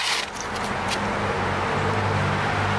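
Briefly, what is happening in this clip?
Small snow shovel scraping and scuffing over wet asphalt and slush, with scattered knocks of the blade on the pavement.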